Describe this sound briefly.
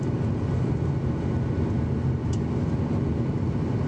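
Steady cabin noise of a Boeing 737-900ER climbing after takeoff, heard inside the cabin: a low, even rumble of its CFM56-7B27E turbofan engines and rushing air, with faint steady tones above it.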